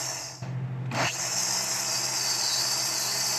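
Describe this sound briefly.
Electric blender grinding soaked rice in a little cold milk into a paste.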